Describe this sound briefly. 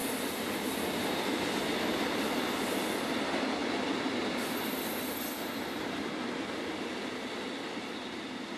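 Freight train of tank wagons rolling past behind an electric locomotive: a steady rumble of wheels on rail.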